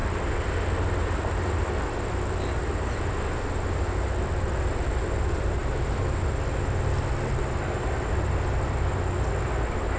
Soundscapes > Urban
250823 100823 PH Harbour from a hill
Harbour from a hill. (Take 1) I made this recording in the morning, from a hill located near the harbour of Calapan city (Oriental Mindoro, Philippines). One can hear the hum of the harbour, with machines and distant voices, as well as insects, birds, and some wind at times. Recorded in August 2025 with a Zoom H5studio (built-in XY microphones). Fade in/out applied in Audacity.